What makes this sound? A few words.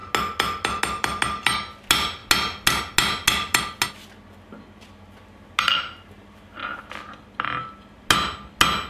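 hammer on anvil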